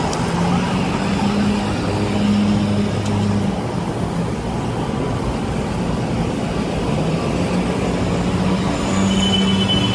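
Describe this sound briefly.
Street traffic: cars and other vehicles driving past on a snow-covered road, a steady hiss of tyres with low engine hum that swells and fades as vehicles pass.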